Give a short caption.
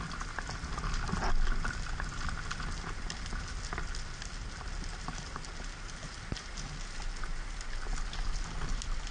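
Underwater ambience on a rocky seabed: a steady crackle of many small clicks over a low rumble.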